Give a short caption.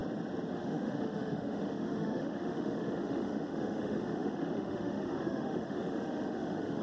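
Ford Figo's engine idling steadily during an HHO carbon clean.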